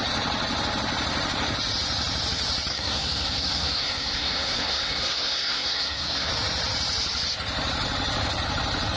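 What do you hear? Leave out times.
Homemade circular saw bench, its blade belt-driven by a stationary single-cylinder diesel engine, ripping mahogany boards.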